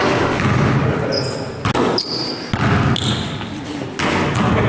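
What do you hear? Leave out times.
Indoor basketball game in a gym hall: players' voices with a basketball bouncing on the hardwood floor, echoing in the hall.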